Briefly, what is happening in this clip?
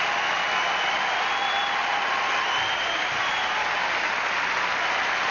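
A large concert-hall audience applauding steadily.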